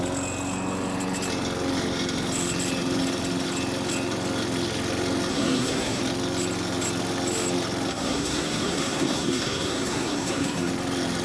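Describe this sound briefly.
Brute walk-behind lawnmower's small single-cylinder engine running steadily while cutting tall grass.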